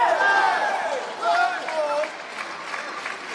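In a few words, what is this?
table tennis rally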